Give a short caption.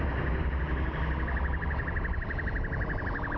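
Steady road-traffic noise from engines and tyres on a busy multi-lane avenue.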